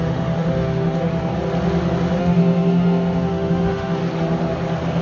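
Small sea waves washing over shoreline rocks, under a steady low drone with an unchanging pitch.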